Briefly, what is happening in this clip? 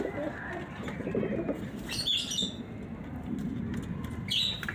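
Caged domestic pigeons cooing over and over in low, wavering murmurs, with many short sharp clicks scattered among the coos.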